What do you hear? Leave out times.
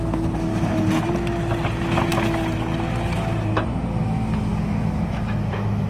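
Wooden framing of a house cracking, splintering and being crushed in demolition, over the steady running of a heavy machine's engine whose pitch steps up and down.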